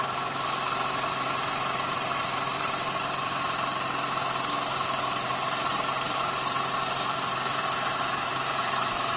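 Wilesco D10 toy steam engine running steadily under steam pressure, its piston turning the flywheel and a small dynamo, making a continuous, even hissing whir.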